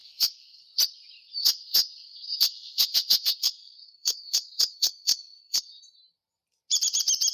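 Recorded downy woodpecker calls played from a handheld bird-call identifier: a string of sharp single notes at uneven spacing, then, about a second before the end, a rapid run of high notes, the downy woodpecker's descending whinny.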